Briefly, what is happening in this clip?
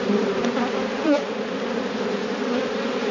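Honeybees of a small swarm colony buzzing in a steady hum while their hive is opened for inspection without smoke; the colony stays calm.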